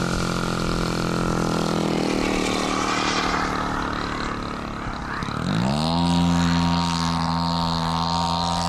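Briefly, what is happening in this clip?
Twin-cylinder 100cc gas engine of a giant-scale RC Super Decathlon running at low throttle and growing louder as the plane comes near.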